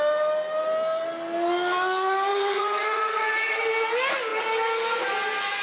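Formula One car engines running past at high revs, their notes climbing steadily in pitch. A second engine at a lower pitch joins about a second in, and there is a quick pitch flick near the middle.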